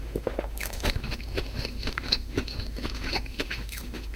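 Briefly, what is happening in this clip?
Close-miked chewing of a mouthful of syrup-soaked McDonald's hotcakes, with many sharp wet mouth clicks throughout, over a steady low hum.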